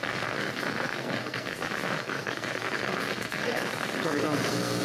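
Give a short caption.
Amplified microelectrode recording of neurons firing deep in an awake patient's brain during deep brain stimulation surgery.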